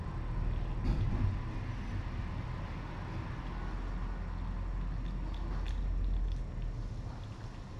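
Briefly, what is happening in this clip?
Cats eating wet food from a plate: small wet chewing and licking smacks, scattered irregularly over a steady low rumble.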